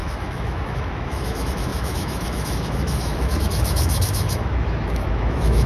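Paintbrush rubbing and scrubbing watercolor paint across paper, a steady soft scratching that grows a little louder toward the end.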